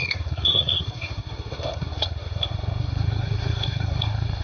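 Motorbike engine running at low speed on a dirt track, its firing pulses growing louder about two and a half seconds in. A bird chirps at the very start.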